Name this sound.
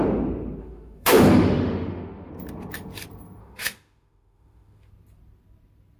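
rifle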